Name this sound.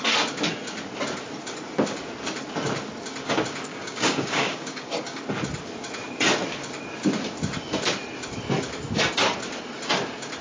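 hand tools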